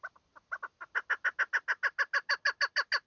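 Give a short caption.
Chukar partridge calling: a few spaced notes.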